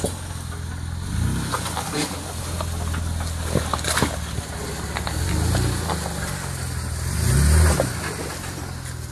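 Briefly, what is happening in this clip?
Jeep Wrangler JKU engine running low and steady as it crawls over rock ledges, revving up and back down several times.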